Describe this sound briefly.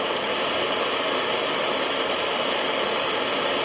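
Handheld butane gas torch burning with a steady, unbroken hiss, its flame held on silver melting in a ceramic crucible dish.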